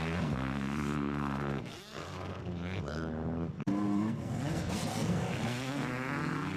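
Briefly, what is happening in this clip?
Motor vehicle engines revving and going by, their pitch rising and falling again and again.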